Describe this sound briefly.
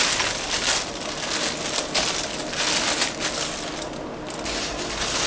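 Thin disposable plastic gloves crinkling and rustling steadily as the hands press filling onto seaweed and roll up a gimbap.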